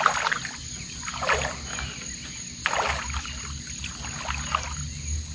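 Water splashing in a few short bursts at the side of a small fishing boat as a freshly hooked largemouth bass is handled at the surface, over a steady high insect buzz.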